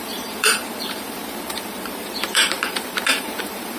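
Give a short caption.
Steel palette knife clicking and tapping against paint and board: a few sharp clicks.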